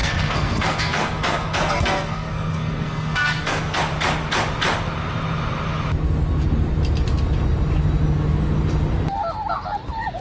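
A steady mechanical hum with two bursts of sharp taps, several a second, while a new bronze propeller is fitted onto a sailboat's shaft in a boatyard. After a cut near the end come short high squeaks that rise and fall in pitch.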